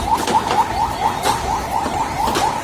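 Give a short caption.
Steady rapid chirping.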